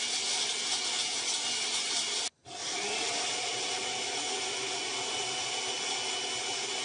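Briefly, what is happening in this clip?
A glass pot lid clinks a few times as it settles onto a stockpot.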